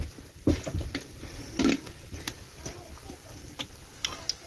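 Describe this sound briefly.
Slotted metal skimmer knocking and scraping against a wok as pieces of khajor dough are turned in hot frying oil.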